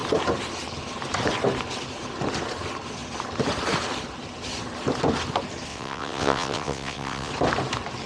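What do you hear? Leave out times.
Towboat's outboard motors running as the boat moves through light chop, with wind buffeting the microphone.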